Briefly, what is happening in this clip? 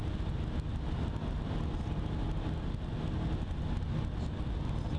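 Mazda MX-5 ND's 1.5-litre SkyActiv-G four-cylinder engine heard from the open-top cabin over heavy wind and road rush while driving.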